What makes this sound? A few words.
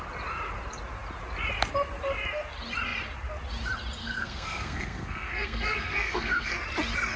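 ducks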